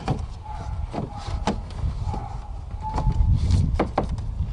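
Hands fitting the plastic air intake tube and a rubber coolant hose under a truck's hood: a string of light plastic clicks and knocks with a few short squeaks, over a steady low rumble.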